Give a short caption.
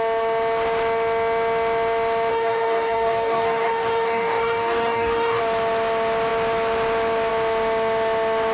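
Multiplex Shark RC plane's electric motor and propeller whining steadily in flight, picked up close by the onboard camera along with wind rush.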